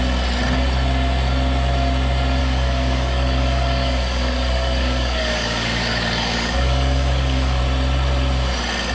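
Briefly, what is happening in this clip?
Mini excavator's diesel engine running steadily with a hydraulic whine.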